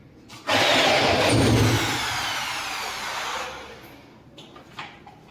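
Electric drill run in one burst about half a second in, its motor whine falling steadily in pitch as it slows and fading out by about three and a half seconds in, while work goes on at a gypsum-board ceiling.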